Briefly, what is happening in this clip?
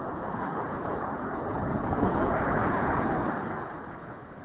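Small ocean waves breaking and washing up a sandy beach.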